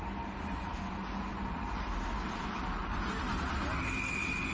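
TSJ-1000 concentric double-axle mixer running empty, its agitator shaft turning in the stainless steel tank with a steady low machine rumble. A brief high-pitched tone rises above it about four seconds in.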